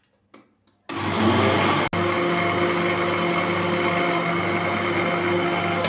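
Super General blender grinding soaked rice with milk: the motor comes on about a second in, runs with a steady whine, then is switched off and spins down near the end.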